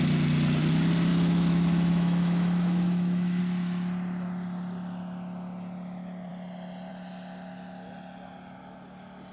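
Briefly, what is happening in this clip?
Moki 180 four-stroke radial engine in a quarter-scale RC Yak-11 model.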